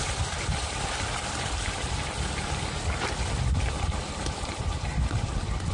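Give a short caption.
Hot oil sizzling in a karahi as pieces of raw beef are dropped onto browned garlic and ginger: a steady hiss that eases slowly as the meat starts to fry.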